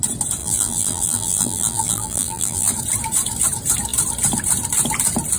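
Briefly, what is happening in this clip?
Wire balloon whisk beating an egg, milk and vanilla mixture in a glass mixing bowl: a rapid, even clicking of the wires against the bowl over a wet swish.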